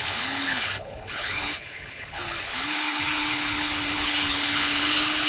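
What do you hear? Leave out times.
Huina RC toy excavator's electric motors whining as the boom and bucket move.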